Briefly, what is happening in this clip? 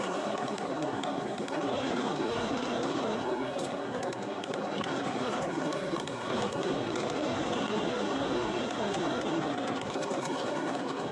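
City bus driving at a steady speed, heard from inside the cabin: an even mix of engine and road noise with no let-up.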